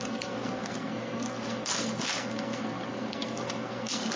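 Hands rustling and crinkling the wrapping on a small spool of welding wire as it is unpacked, with two louder crinkles about two seconds in and near the end, over a steady electrical hum.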